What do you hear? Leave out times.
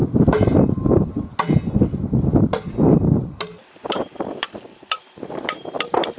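A homemade steel battle-axe chopping into an old wooden fence post.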